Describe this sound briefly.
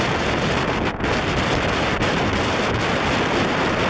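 A strong gale buffeting the microphone: loud, steady wind noise rushing across the whole range from low to high, broken by a couple of momentary dips.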